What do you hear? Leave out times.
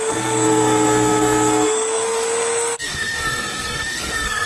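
Handheld rotary tool with a sanding drum running steadily, sanding the filter screen off a Subaru STI side-feed fuel injector's tip, its whine wavering as the part is pressed to the drum.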